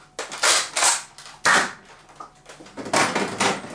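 Nerf Modulus Tri-Strike main blaster, a spring-powered dart blaster, being primed and fired repeatedly: a series of sharp plastic snaps and clacks.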